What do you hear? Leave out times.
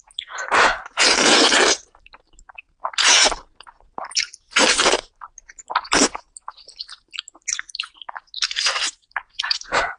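Close-miked slurping and chewing of sauce-coated noodles.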